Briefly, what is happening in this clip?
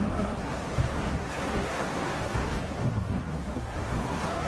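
Surf washing onto the shore, with wind buffeting the microphone.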